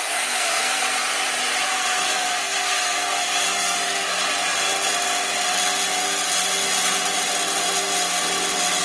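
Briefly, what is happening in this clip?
Portable band saw running steadily as its blade cuts through 3/8-inch square steel bar stock held in a vise, with a steady whine and a ringing tone from the blade on the metal.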